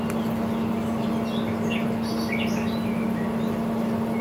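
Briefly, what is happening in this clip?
Steady hum of a Traeger PTG+ pellet grill's fan running during startup. Birds chirp here and there over it, and there are two faint clicks from the grill controller's buttons.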